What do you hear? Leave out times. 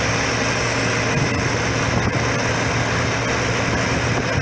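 Case IH 1666 combine running under load while harvesting corn: a steady engine and threshing-machinery drone.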